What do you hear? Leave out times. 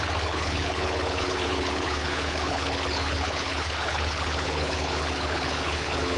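Shallow stream trickling and burbling over rocks in a steady rush.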